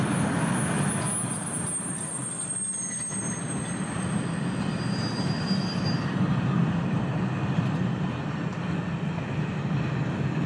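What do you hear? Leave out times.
Freight train of loaded flat wagons rolling past at steady speed, a continuous dense rumble of wheels on rails.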